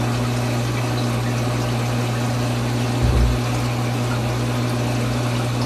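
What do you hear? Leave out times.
Aquarium sump pump humming steadily under the rush of water flowing through the filter compartment.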